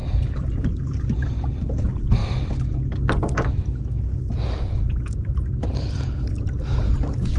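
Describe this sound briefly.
Small fishing boat on open water: a steady low rumble of water against the hull and wind.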